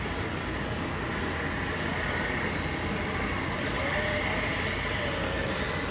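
Steady rumbling noise of running RC model machinery, with a faint whine that rises and falls a few times in the second half as the RC dump truck's electric drive speeds up and slows down.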